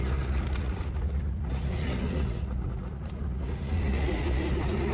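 Husqvarna EE-5 electric kids' dirt bike riding over a dirt trail, heard mostly as wind noise on the microphone with tyre and trail noise underneath, easing briefly about three seconds in.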